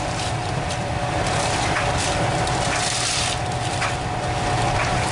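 Plastic ramen noodle wrappers crinkling and rustling in several bursts as packets are torn open and the dry noodle blocks are tipped out, with a few sharp clicks. A kitchen exhaust fan hums steadily underneath.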